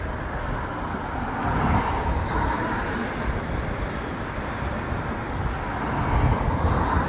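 Outdoor street ambience: road traffic going past, with a vehicle's tyre noise swelling and fading about two seconds in and another near the end, over a low, uneven rumble.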